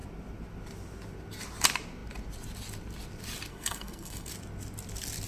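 Small cardboard boxes being handled and shifted on a desk: rustling and scraping, with a sharp knock about one and a half seconds in and a lighter one about three and a half seconds in.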